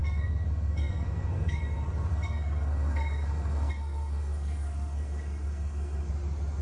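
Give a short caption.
Amtrak GE P32AC-DM passenger locomotive arriving at a station platform.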